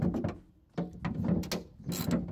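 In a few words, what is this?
ratchet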